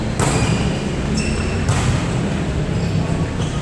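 A volleyball struck by hand twice, two sharp hits about a second and a half apart, over a steady low background hum of the gym.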